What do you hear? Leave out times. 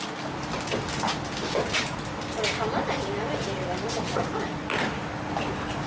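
Indistinct voices of players calling out across a baseball field.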